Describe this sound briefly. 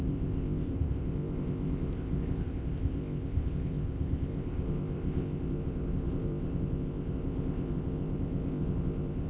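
Passenger aircraft cabin noise on approach for landing: a steady, loud low rumble of engines and airflow, with a constant hum running through it.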